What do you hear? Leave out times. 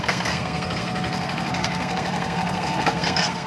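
Two-wheel hand tractor's single-cylinder diesel engine running steadily under load as it hauls sacks of unhusked rice over a muddy field, growing louder as it draws near.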